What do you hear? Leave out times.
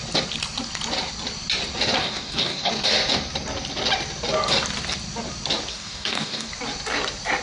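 Cucumbers being washed by hand in a metal basin of water: small splashes and scattered knocks of cucumbers against the basin.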